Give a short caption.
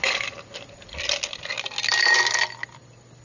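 Ice and glass clinking.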